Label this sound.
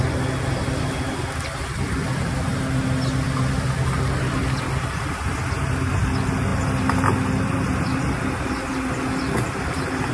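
truck engine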